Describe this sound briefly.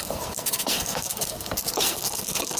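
Aerosol can of black spray paint hissing in short bursts along a taped surfboard rail, mixed with small clicks and rustling from masking tape and a cardboard shield.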